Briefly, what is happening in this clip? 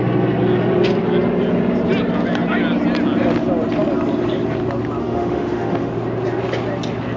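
An aircraft passing overhead.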